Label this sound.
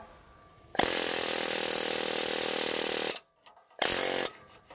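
air hammer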